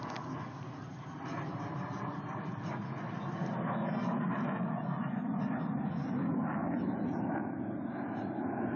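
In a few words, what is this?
jet aircraft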